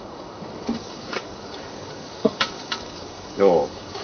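Sharp metal clicks and clinks as a kettle grill's lid is lifted off and metal tongs work sausages on the grate, over a faint steady sizzle.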